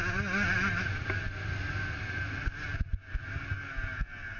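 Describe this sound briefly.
Motocross dirt bike engine heard from a helmet camera, revving up and easing off again and again as the rider accelerates, shifts and slows for turns.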